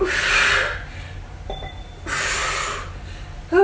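A woman breathing hard from exertion during a dumbbell curl-and-press set: two heavy, breathy exhalations, one a fraction of a second in and another about two and a half seconds in.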